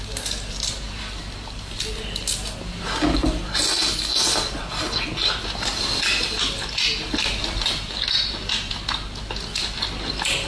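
Close-miked sounds of boiled shrimp being peeled and eaten: shells crackling and snapping in the fingers, and wet chewing with sharp mouth clicks. The clicks grow louder and denser from about three and a half seconds in.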